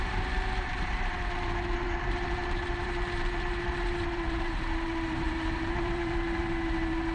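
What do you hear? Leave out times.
Motorcycle engine running hard at speed, heard onboard with heavy wind rush on the microphone.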